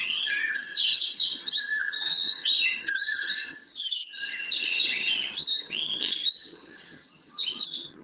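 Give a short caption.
Many birds chirping and twittering, with quick overlapping rising and falling calls over a soft background hiss, cut off abruptly for a moment several times.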